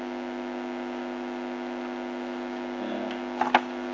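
Steady, faint electrical hum with a stack of overtones, the background of the recording between narration, with two faint short clicks about three and a half seconds in.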